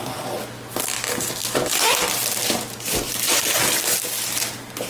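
Plastic shrink-wrap on an iPad Air box being cut and torn away, crinkling in two long stretches.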